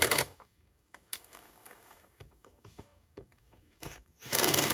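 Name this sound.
cordless drill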